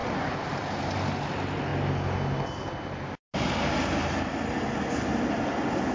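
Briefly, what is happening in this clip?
Trams and car traffic passing on a busy city street: steady road noise of tyres and engines, with the low running sound of the passing trams.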